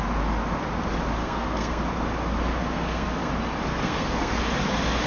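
A car's engine running close by, a steady low rumble over a wash of road traffic noise.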